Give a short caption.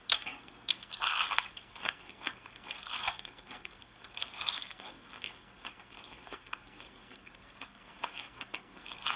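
Biting into and chewing extra-crispy fried chicken: irregular crunches of the fried coating, spread across the whole stretch, between quieter chewing.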